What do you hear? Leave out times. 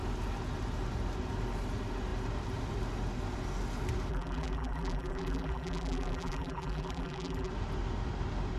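A steady hum and hiss from the cooking setup.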